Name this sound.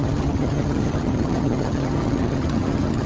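church bell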